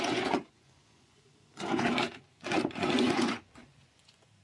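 Cordless drill whirring in three short bursts, the last one the longest.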